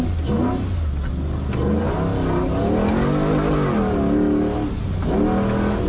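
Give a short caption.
Competition 4x4 truck's engine revving hard, its pitch rising and falling over and over as it is worked through the course, heard from inside the cab.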